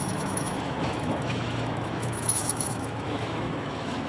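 A heavy gold link chain clinking and jangling as it is turned over in the hands, in two short bursts about two seconds apart, over steady background noise.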